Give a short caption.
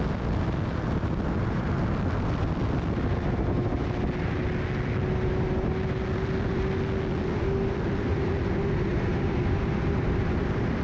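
Kawasaki Ninja ZX-10R ridden at steady highway speed: a loud, constant rush of wind over the microphone, with the inline-four engine's drone faintly underneath.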